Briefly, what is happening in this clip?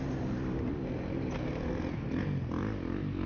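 Enduro dirt bike engine heard on board, its revs rising and falling with the throttle along a trail.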